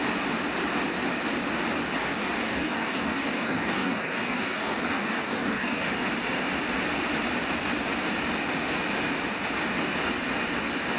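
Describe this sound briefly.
Freight train with a long string of hooded coil wagons behind an FS E656 electric locomotive rolling past at close range: a loud, steady, even noise of steel wheels on rails.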